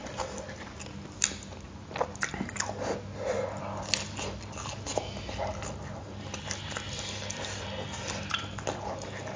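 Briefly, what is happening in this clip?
Close-miked eating sounds of a man chewing raw green chillies and samosas: crunching bites and chewing with many short, irregular clicks.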